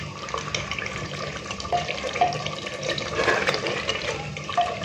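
Spoon stirring a watery pumpkin curry in a clay pot: a soft wet stirring sound with scattered light clicks of the spoon against the pot.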